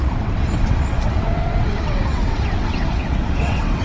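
Steady low rumble of distant road traffic, with no sudden sounds standing out.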